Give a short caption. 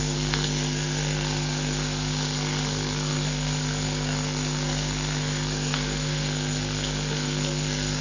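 Steady electrical mains hum with an even hiss underneath and a few faint scattered ticks.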